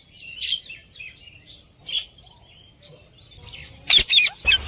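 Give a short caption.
Rose-ringed parakeets calling.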